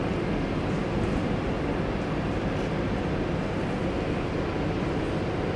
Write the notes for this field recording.
Terrace for smoker inside the new T1 terminal.